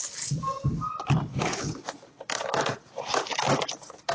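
Cardboard trading-card blaster box handled on a wooden tabletop: light knocks, taps and scrapes of the box being gripped and worked open, more of them in the second half.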